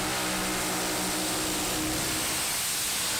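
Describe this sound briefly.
Front-engine nostalgia dragster's engine idling at the starting line, a steady low drone with a slight waver, for the last two-thirds of the clip.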